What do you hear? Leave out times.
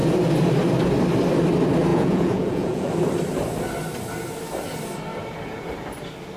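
Osaka Metro 30000 series subway train with Mitsubishi IGBT VVVF drive running through the tunnel, heard from inside the car.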